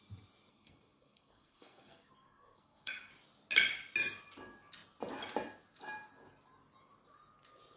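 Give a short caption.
Spoons and forks clinking and scraping on plates as two people eat rice, in irregular separate clicks with short gaps.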